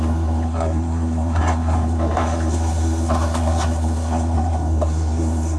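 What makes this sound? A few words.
excavator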